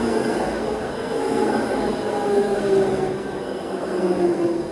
Soundscapes > Urban
What: Tram passing by sound Where: in Hervanta, Tampere on a cloudy day Recording device: samsung s24 ultra Purpose: School project